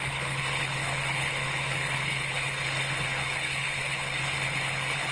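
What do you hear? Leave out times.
Helicopter in cruising flight: steady, loud engine and rotor noise with a constant low hum, picked up by a camera mounted on the outside of the fuselage.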